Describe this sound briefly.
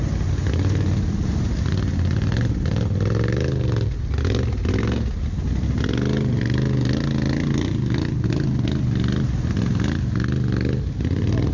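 Quad engine running under load, revving up and down again and again while crawling through a deep mud rut.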